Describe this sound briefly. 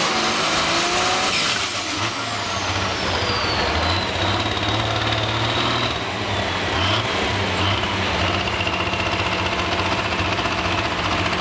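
Turbocharged diesel engine of a New Holland light limited turbo pulling tractor running at full throttle on a pull.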